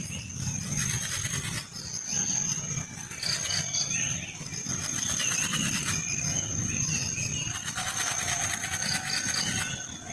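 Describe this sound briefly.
Wooden hand-drill spindle spun between the palms against a two-stick hearth: a dry rubbing, scraping friction sound that swells and fades in repeated strokes as the spindle is worked toward an ember.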